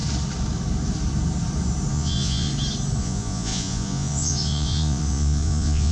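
Outdoor garden ambience: a steady low rumble, with a few short high chirps and some light rustles.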